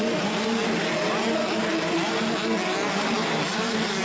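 Motocross dirt bike engines revving, their pitch rising and falling as the throttle opens and closes.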